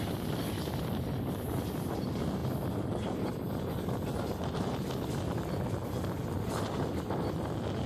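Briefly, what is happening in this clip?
Steady low rumble of a moving train, with wind buffeting the microphone.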